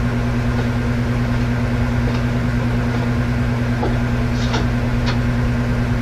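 Electric fan running with a steady low hum, with a few faint ticks scattered through.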